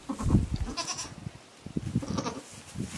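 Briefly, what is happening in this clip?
Goats bleating.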